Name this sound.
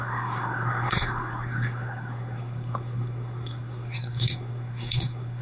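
computer mouse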